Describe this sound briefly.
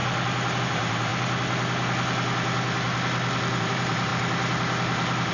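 Fire truck engine running at a steady speed, a loud low drone.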